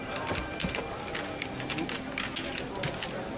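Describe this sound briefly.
Poker chips clicking faintly and irregularly as they are pushed across the table and stacked.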